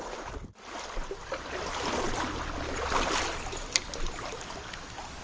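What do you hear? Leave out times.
Trout-stream water rushing and splashing close to the microphone, swelling and easing unevenly.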